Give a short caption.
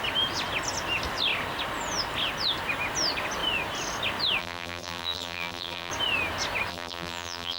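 Honeybees humming steadily and faintly from nearby hives, under many short, quick falling chirps of birds calling all through.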